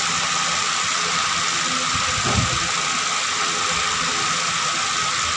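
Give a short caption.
Steady background hum and hiss, with a few soft knocks now and then.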